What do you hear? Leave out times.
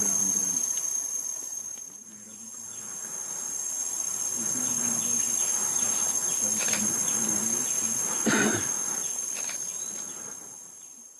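Steady high-pitched chorus of insects in natural ambience. It comes in three stretches that each fade in and out.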